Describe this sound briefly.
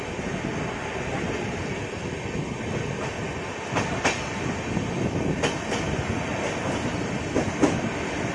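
Indian express passenger train running on the rails.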